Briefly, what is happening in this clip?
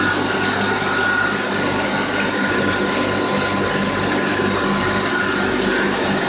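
Steady electrical hum of the pumps and filtration equipment running a room of marine aquarium holding tanks, with a low mains-frequency drone and a faint higher whine over a wash of water and air noise.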